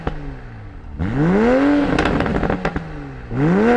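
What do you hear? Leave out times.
2020 Toyota Supra's 3.0-litre twin-turbocharged straight-six idling.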